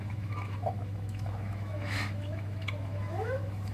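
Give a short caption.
A person chewing a mouthful of pecel, vegetables in peanut sauce, with small clicks of a spoon against a plate, over a steady low hum.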